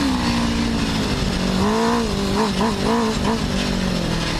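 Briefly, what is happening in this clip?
Suzuki RF600 inline-four motorcycle engine powering an off-road buggy, revving up and falling back over and over as it is driven hard.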